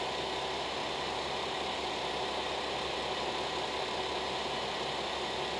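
Diesel engine of a JR West KiHa 47 railcar idling steadily while it stands at the platform.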